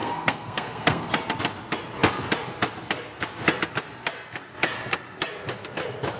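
Rapid, uneven wooden knocking and clacking, several sharp strikes a second, from percussion played by hand on a wooden frame on a parade puppet's cart.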